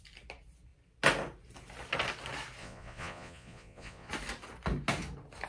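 A sharp knock about a second in, then a run of softer knocks and rustling as a person moves about close to the microphone and handles a sheet of paper.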